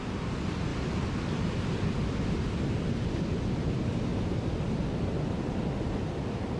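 Rough ocean surf breaking and washing up a sandy beach, a steady rushing noise, with wind rumbling on the microphone.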